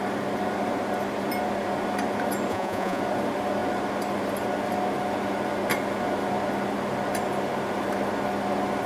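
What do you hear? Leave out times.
Steady machine hum with a low tone, and a few faint metallic ticks as a screwdriver turns a CPU heatsink screw on a rack server.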